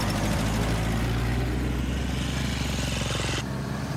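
GAZ-66 truck's engine running steadily under load as the truck pulls through snowy mud. Near the end the sound cuts abruptly to another vehicle's engine.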